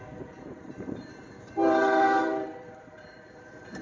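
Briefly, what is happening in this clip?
Diesel freight locomotive horn sounding four chord blasts for a grade crossing.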